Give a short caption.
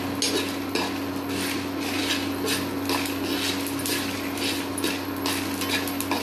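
Dry red chillies with mustard and fenugreek seeds frying in hot oil in a nonstick pan.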